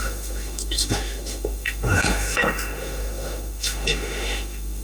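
Scattered clicks and clinks of ceramic bowls and plates during a meal eaten by hand. The loudest is a pair of knocks a little over two seconds in, the second ringing briefly like a ceramic clink.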